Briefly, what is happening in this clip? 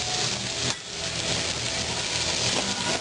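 Food sizzling steadily in a hot pan on the stove.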